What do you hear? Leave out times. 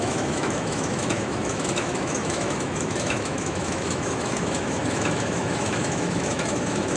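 Long conveyor belt on a plastic-bag printing line running steadily, a continuous mechanical rumble with faint scattered clicks.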